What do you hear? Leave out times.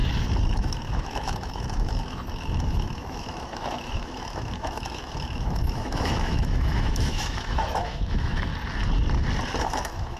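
Mountain bike riding fast down a dirt singletrack: tyres rolling over dirt and rocks, with the bike rattling over bumps throughout.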